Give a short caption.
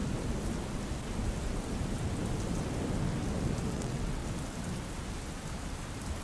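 Thunderstorm.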